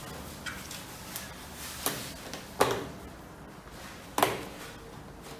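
Plastic self-heating meal container being handled: four sharp clicks and knocks as the food tray is set into it and the plastic lid is fitted and pressed down, with faint rustling between.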